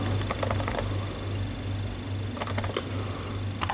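Typing on a laptop keyboard: a few scattered keystrokes in small groups, the loudest pair near the end, over a low steady hum.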